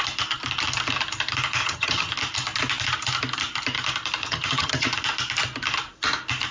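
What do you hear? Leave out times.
Continuous typing on a Keychron K2 mechanical keyboard with Gateron Red linear switches.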